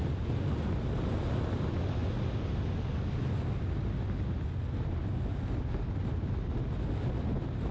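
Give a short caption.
Lamborghini Huracán's V10 engine accelerating through the gears.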